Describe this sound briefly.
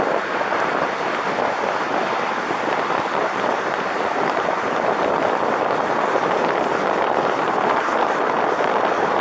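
Steady rush of wind over a camera microphone held out above the roof of a moving car at freeway speed, mixed with tyre and road noise.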